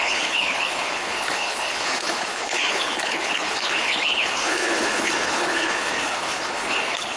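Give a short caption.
Songbirds chirping and warbling over a steady outdoor hiss.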